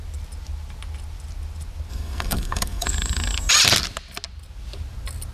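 Small metallic ticks and clicks of a socket and bolts working on a short shifter's metal plate as the bolts are threaded in, with one short loud burst of noise about four seconds in.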